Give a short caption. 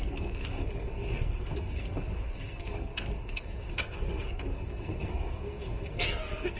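Passenger train running, heard from inside the carriage: a steady low rumble of wheels on rails.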